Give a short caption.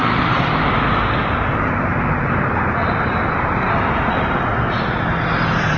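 Steady road traffic noise from cars and motorcycles passing on a busy city boulevard.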